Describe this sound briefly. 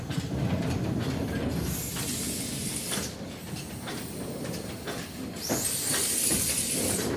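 Orenstein & Koppel steam tank locomotive running slowly on rails, with a steady low rumble and many sharp clanks of wheels and motion.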